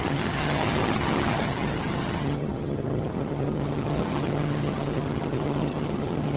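Sea surf washing onto a sandy beach, with wind buffeting the microphone in a steady low rumble. About two and a half seconds in, the hiss of the surf drops away abruptly, leaving mostly the wind rumble.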